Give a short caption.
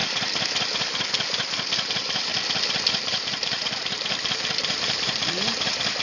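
Stationary farm diesel engine with twin flywheels running steadily, chugging at a fast, even beat as it drives a bore pump lifting water from about 40 feet.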